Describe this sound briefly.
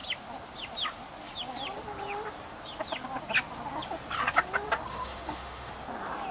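Backyard hens clucking and calling in short, wavering notes while they feed, with many short, sharp ticks from beaks pecking at the food bowl and the ground.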